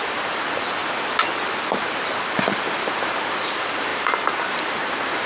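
Metal pans knocking and clinking as they are lifted and set down on an outdoor stone hearth, a few sharp single knocks, then small clicks of a wooden spoon stirring in a pan near the end, over a steady faint hiss.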